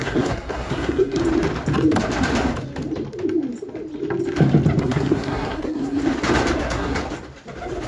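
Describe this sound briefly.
A flock of domestic pigeons cooing continuously, many low, wavering coos overlapping one another.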